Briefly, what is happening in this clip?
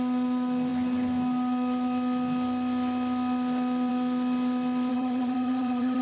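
CNC router spindle whining at a steady pitch with overtones while a small end mill cuts aluminium.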